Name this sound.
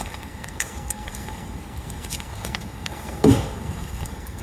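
zipper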